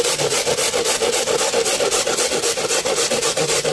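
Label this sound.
grater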